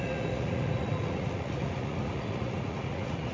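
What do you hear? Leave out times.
MAN NL323F diesel single-deck bus on the move: a steady engine and road rumble.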